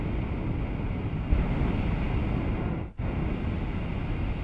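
Hot-air balloon's propane burner firing: a loud, steady rushing blast that cuts out for an instant about three seconds in, then fires again.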